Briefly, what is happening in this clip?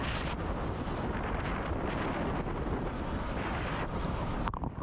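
Loud, steady rushing of water and a rider sliding down an enclosed waterslide tube.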